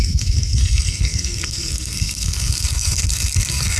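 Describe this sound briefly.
Whole prawns frying in mustard oil on a hot iron tawa, sizzling steadily, with repeated scraping strokes as they are stirred and turned, and a few sharp clicks.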